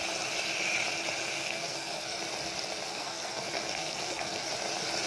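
Mutton pieces with onion and tomato sizzling and bubbling steadily in their own juices in an open pressure cooker, over a faint steady hum.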